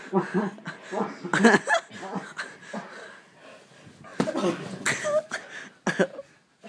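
Children's voices laughing, grunting and shouting without clear words while play-wrestling on a bed, with a few sharp knocks among them.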